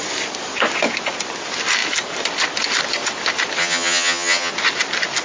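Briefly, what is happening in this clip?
Ratchet wrench with a 12 mm socket clicking as it loosens a bolt.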